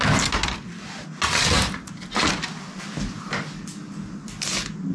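A magazine and loose paper sheets being handled, making several short rustles and scrapes spread over a few seconds.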